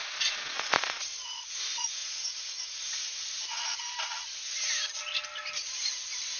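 MIG welding on a steel-tube frame, crackling and spitting with sharp pops, then, from about a second in, an angle grinder grinding down the welds with a steady hiss and a faint whine.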